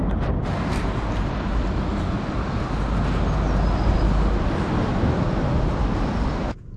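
Diesel being pumped from a forecourt fuel pump into a van's tank: a steady rushing noise with a low rumble, which cuts off near the end.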